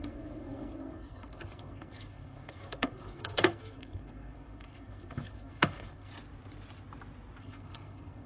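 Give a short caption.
Charger leads and metal crocodile clips being handled on a battery's terminals: a few sharp metallic clicks and rattles.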